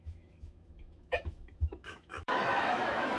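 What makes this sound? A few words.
laughter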